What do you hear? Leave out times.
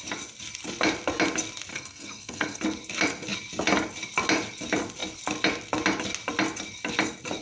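A spatula scraping and tapping against a metal pan as shallots, ginger and mustard seeds are stirred and sautéed in oil. The scrapes are rapid and irregular over a light sizzle.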